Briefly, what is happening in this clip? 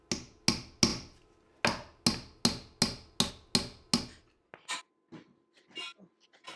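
A hammer drives a screwdriver against the wheel-bearing lock washer on a Dana 25 front hub, bending its tab up over the outer spindle nut.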